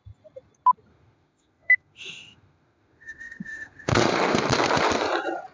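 A string of small firecrackers (a ladi) going off about three and a half seconds in, a rapid, dense crackle of many small bangs lasting about a second and a half.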